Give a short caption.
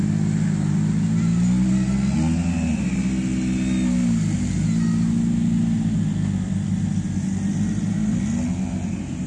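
Rally2 cars' 1.6-litre turbocharged four-cylinder engines running at low speed.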